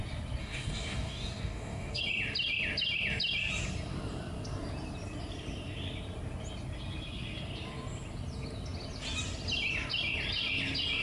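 A small songbird singing twice, each phrase a quick run of four or five high down-slurred notes, about two and a half seconds in and again near the end, over a steady low outdoor rumble.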